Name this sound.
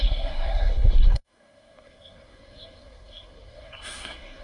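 birds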